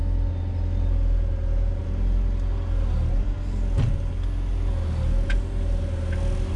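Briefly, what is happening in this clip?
Volvo EWR150E wheeled excavator's diesel engine running steadily with a deep hum.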